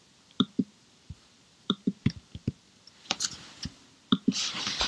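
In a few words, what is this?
mouse click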